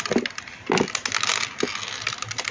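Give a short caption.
Rigid clear plastic packaging being opened and a plastic pencil box pulled free.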